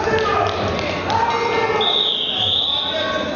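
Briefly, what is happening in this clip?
Men shouting in a large echoing sports hall during a Greco-Roman wrestling bout, with thuds from the wrestlers' feet and bodies on the mat.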